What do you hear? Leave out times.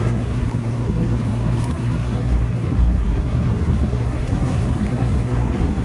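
Car engine hum and tyre and road noise heard from inside the cabin while cruising on a highway.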